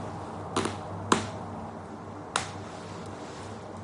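Three short, sharp clicks, a second or so apart, over a low steady room hum.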